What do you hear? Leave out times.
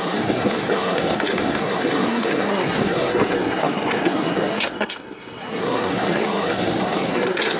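Aerosol spray-paint can hissing in long sprays as paint goes onto wooden sign letters.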